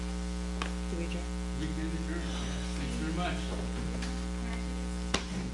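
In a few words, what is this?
mains hum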